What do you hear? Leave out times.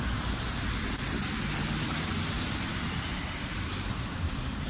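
Steady street traffic noise, a constant wash of passing cars.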